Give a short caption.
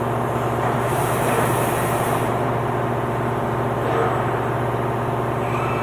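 Industrial painting robot and part shuttle running in a spray booth.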